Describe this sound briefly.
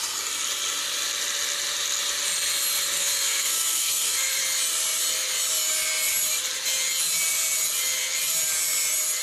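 Grinder running with a knife blade held to the wheel: a steady motor hum under a harsh grinding hiss that swells and eases as the pressure on the blade changes.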